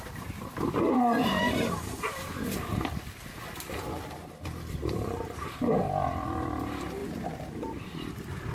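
Lions snarling and growling over a zebra foal that is still alive, mixed with the foal's distressed cries. Two loud bouts of wavering, pitched calls come about a second in and again about five and a half seconds in, with lower growling between.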